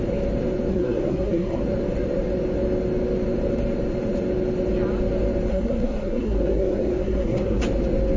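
Airliner cabin noise during taxi: the jet engines' steady hum with two steady tones over a low rumble, heard from inside the cabin. A brief click comes about seven and a half seconds in.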